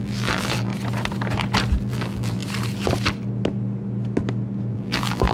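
Papers and newspapers rustling and being shuffled by hand on a desk, with scattered light knocks, and footsteps on a tiled floor near the end. A faint steady hum runs underneath.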